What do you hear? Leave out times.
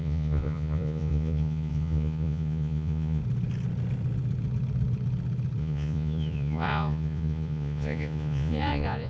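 A fishing boat's outboard motor idling steadily.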